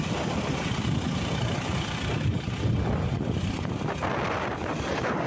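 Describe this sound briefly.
Motorcycle on the move along a road: its engine running steadily under heavy wind rush on the microphone, a loud continuous roar with no breaks.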